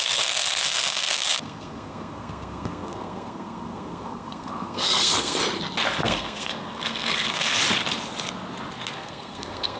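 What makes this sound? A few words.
knife chopping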